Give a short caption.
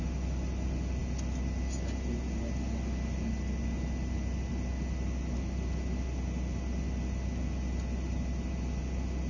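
Steady low machine drone.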